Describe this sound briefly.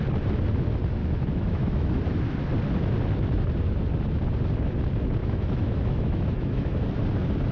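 Loud wind noise on the microphone over the road noise of a vehicle travelling at highway speed, swelling and easing in long gusts.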